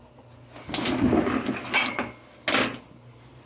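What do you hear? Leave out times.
A rubber-backed kitchen floor mat being lifted and folded: about five short knocks and scuffs as it brushes and drops against the tile floor. A faint steady hum runs underneath.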